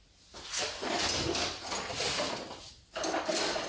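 Handling noise at a workbench: two stretches of rustling and scraping as parts and tools are moved about, the first beginning about half a second in and the second near the end.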